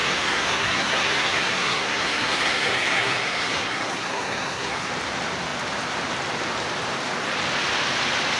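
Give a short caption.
Heavy rain falling steadily, a dense even hiss.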